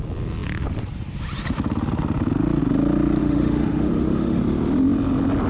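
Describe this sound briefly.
Dirt bike engine running under way, its pitch rising and falling with the throttle, with wind buffeting the helmet-mounted microphone.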